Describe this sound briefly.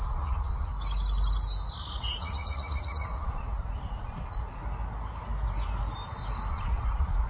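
Birds chirping.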